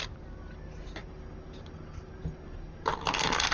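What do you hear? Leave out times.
Oracle card deck shuffled by hand, the cards rustling and slapping together in three short bursts.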